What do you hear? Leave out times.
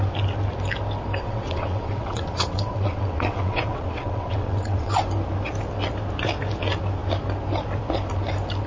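Close-miked eating sounds: a mouthful of rice and curry being chewed, with small wet clicks and crackles as fingers mix rice on the plate, over a steady low hum.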